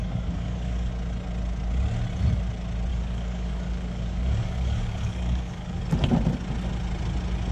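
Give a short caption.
Jeep engine running steadily at low speed while crawling a 4x4 trail, with a handful of brief sharp knocks now and then.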